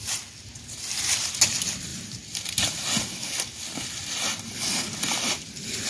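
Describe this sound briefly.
Dry fallen leaves crunching and rustling underfoot and around brush being worked at ground level, with scattered sharp crackles; the battery chainsaw's motor is not running.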